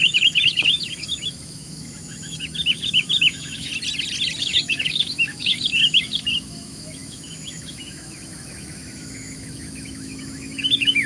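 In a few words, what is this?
bulbul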